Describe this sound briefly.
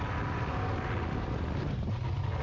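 Race jet boat's engine running hard at high revs over a rushing noise.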